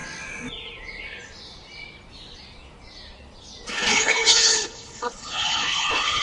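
Young goats bleating: two wavering bleats, the first about three and a half seconds in and the second about a second later.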